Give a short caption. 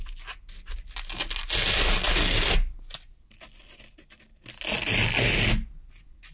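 Velcro hook-and-loop pieces being peeled off a board by hand, one after another.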